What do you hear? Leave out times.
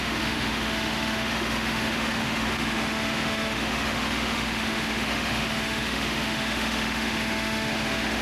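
Engine of a BJR Falcon 40 articulated tractor running steadily, heard from the driver's seat as the tractor works a rotovator through the soil.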